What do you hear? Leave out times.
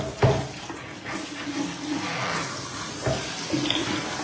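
Water running at a kitchen sink while a stainless-steel electric hot-water pot is handled and tilted. A few sharp knocks of the pot and its lid come through the running water.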